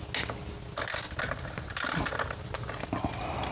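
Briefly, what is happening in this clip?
Ratchet wrench with a socket on an extension working the 8 mm intake plenum bolts: irregular ratchet clicks and metal clinks of the tool on the bolts.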